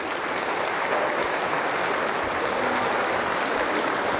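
Audience applauding: the clapping breaks out suddenly and then holds steady.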